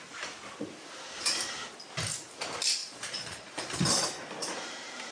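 Wooden chairs being pulled out and sat on: a series of irregular scrapes and knocks, with a heavier thump about two seconds in and the loudest one about four seconds in.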